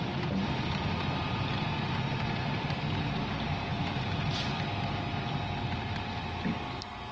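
Model railway in operation: the steady drone of a DCC sound-fitted diesel engine played through the locomotive's small speaker, over the rumble of model wagons rolling on the track. A sharp click comes near the end.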